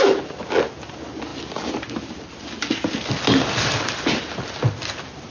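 Handbags being handled and moved about: soft rustles and light knocks, the loudest a dull bump about three and a half seconds in as a large leather tote is lifted and swung up.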